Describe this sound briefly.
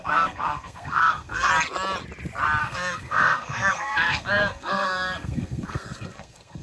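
A flock of domestic geese honking, with short repeated calls coming in quick runs, several birds calling over one another.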